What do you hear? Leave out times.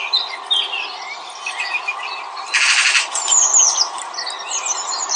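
Birds chirping.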